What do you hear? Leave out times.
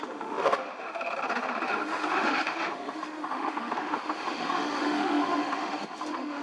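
Excavator-mounted vibratory hammer shaking a steel sheet pile into the ground: a steady buzzing hum with metallic rattling and a few clanks.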